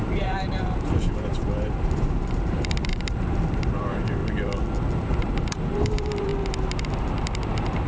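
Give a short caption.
A car's tyres running over a steel-grate bridge deck, heard from inside the cabin as a steady loud rumble over the engine and road noise, with a faint hum that comes and goes.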